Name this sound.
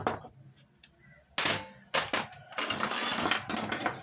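hand tools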